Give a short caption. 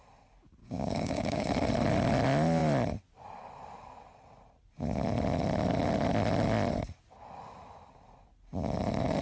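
Orange tabby kitten asleep on its back, snoring loudly.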